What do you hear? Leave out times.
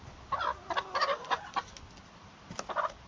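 Domestic hens clucking close by.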